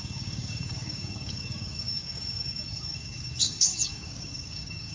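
Steady outdoor background of a low rumble and a thin, high-pitched whine held on two steady tones. About three seconds in come two brief, sharp high-pitched squeaks, one sliding downward.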